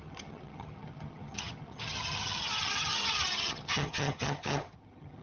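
Ridgid cordless driver driving a screw to fasten a sway bar bracket down to a wooden bench. It runs for nearly two seconds with its motor pitch steadily falling as the load builds, then gives four short loud bursts as the screw is snugged down.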